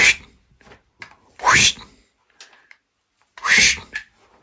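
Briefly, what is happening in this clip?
Toy Indiana Jones whip being tested.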